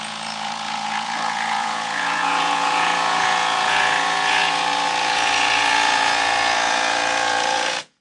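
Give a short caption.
Makita DTD153Z 18V impact driver hammering a long thin screw into wood: a rapid, continuous clatter of impacts over the motor. The impact driver is straining, needing a long time to sink the long screw.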